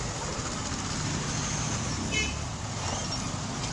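KTM Duke 200 motorcycle's single-cylinder engine idling steadily under the rider, with rumbling noise on the helmet microphone. A brief high-pitched chirp sounds about two and a half seconds in.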